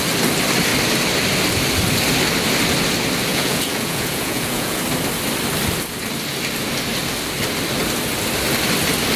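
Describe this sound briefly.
Heavy thunderstorm downpour: rain pouring steadily.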